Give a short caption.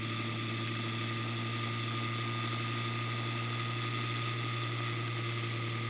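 A motor vehicle's engine running at a steady cruising speed, with road and wind noise on the camera.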